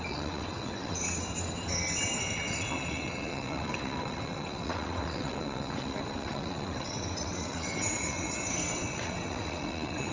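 Metal chimes tinkling: several high ringing tones overlapping and fading, in a cluster about a second in and again about seven seconds in, over a steady thin high tone.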